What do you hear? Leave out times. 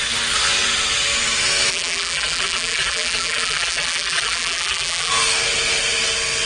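Electric toothbrush running steadily in the mouth during brushing: a constant motor hum with a hiss of bristles on the teeth.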